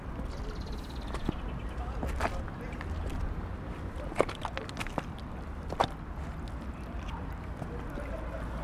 Innsbruck, Waltherpark am Inn Österreich - Frühling am Inn
walther, park, vogel, weide, schritte am inn, wasser, wellen, leute an promenade, lachen, waltherpark, vogelweide, fm vogel, bird lab mapping waltherpark realities experiment III, soundscapes, wiese, parkfeelin, tyrol, austria, anpruggen, st.